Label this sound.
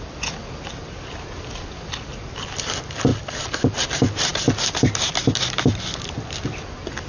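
palm heart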